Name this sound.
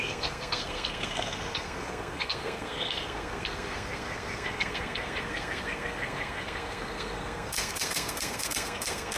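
typewriter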